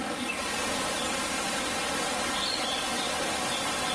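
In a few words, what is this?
waterfall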